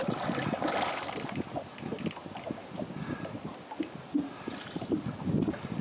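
River water sloshing and splashing, with wind on the microphone and scattered light clicks and knocks.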